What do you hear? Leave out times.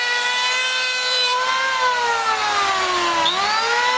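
Electric hand planer running with a steady high whine.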